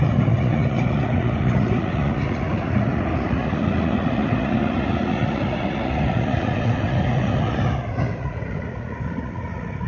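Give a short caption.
Zukai 600 combine harvester running steadily while cutting barley.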